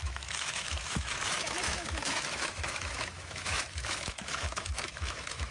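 Close crunching, crackling and rustling of dry soil, twigs and dead leaves being scraped and dug by hand, with many irregular sharp ticks.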